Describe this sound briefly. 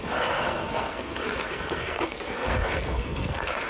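Bicycle ridden over a bumpy dirt trail: tyres rolling on dirt and leaf litter, and the bike rattling with scattered clicks and knocks over the bumps, over a low rumble.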